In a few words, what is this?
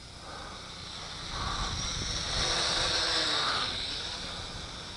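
drone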